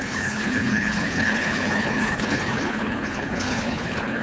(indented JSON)
{
  "title": "Teufelsberg, improvisational session in the sphere 1",
  "date": "2010-02-04 13:29:00",
  "description": "open improvisation session at Teufelsberg on a fine winter day with Patrick, Natasha, Dusan, Luisa and John",
  "latitude": "52.50",
  "longitude": "13.24",
  "altitude": "113",
  "timezone": "Europe/Tallinn"
}